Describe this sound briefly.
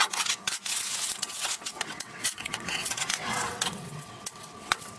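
Steel linkage bars, bolts and nuts clinking and clattering against each other and a steel workbench as they are handled and fitted together, in irregular bursts, over a faint steady hum.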